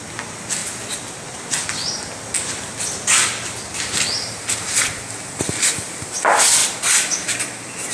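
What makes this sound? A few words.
footsteps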